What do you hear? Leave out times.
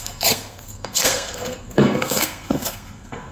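Glossy slime being squeezed, folded and poked by hands, giving irregular sticky pops, clicks and crackles as air pockets burst and the slime pulls apart, with a few louder snaps.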